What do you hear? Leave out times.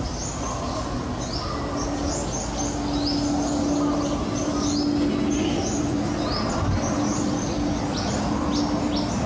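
Many birds chirping in dense, quick, high-pitched calls, over a steady low hum.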